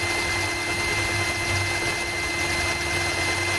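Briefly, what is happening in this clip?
Cordless drill running steadily with a diamond core bit grinding a hole through glass under a trickle of cooling water, a constant high-pitched whine.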